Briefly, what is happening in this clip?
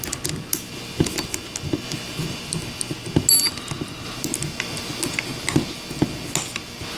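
A small metal nut and washer being turned by hand onto a threaded bolt: scattered, irregular light clicks and taps of metal hardware.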